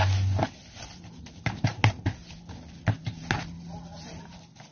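Metal spoon mashing and stirring cooked squash in a plastic bowl, giving irregular soft knocks and scrapes of the spoon against the bowl.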